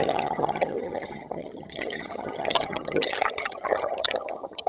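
Water gurgling and sloshing, with many small irregular drips and splashes.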